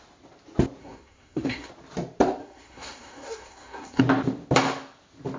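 Hard plastic folding pet stairs clacking and knocking as they are unfolded and handled: about five sharp knocks over a few seconds.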